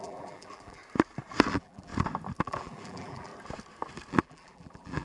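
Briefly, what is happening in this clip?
Scuba diver breathing underwater through a regulator.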